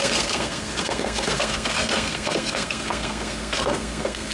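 Paper dollar bills and clear plastic binder sleeves rustling as cash is slid into a sleeve and pressed flat: a string of short, soft rustles and light taps.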